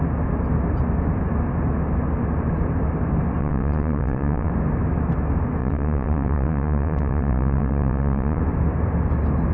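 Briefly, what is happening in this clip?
Steady cabin noise of an Airbus A320 in flight, heard from a window seat beside the engine: an even rush of engines and airflow over a deep low hum, unchanging throughout.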